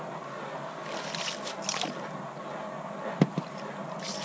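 Water and slush sloshing in a freshly drilled ice-fishing hole, with one sharp knock about three and a half seconds in.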